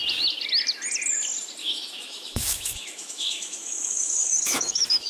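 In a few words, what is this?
birds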